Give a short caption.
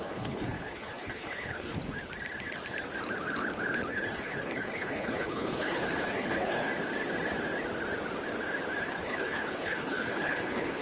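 Surf washing up the beach with wind buffeting the microphone.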